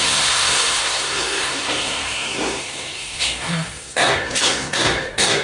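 Woodworking on a wooden railing. A power tool winds down with a falling whine and fading noise over about four seconds. From about four seconds in, even strokes on the wood follow, about two and a half a second.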